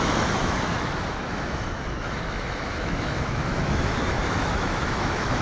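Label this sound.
wind noise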